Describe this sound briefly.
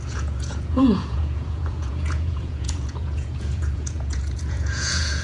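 Close-up chewing and biting on fried chicken wings coated in sticky sauce.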